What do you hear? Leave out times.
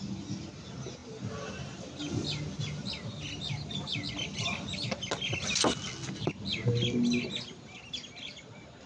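Outdoor birdsong, many small birds chirping.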